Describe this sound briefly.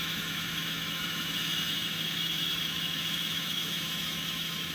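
Vintage combine harvester running close by, a steady hum with a whirring, hissing layer over it and no change in speed.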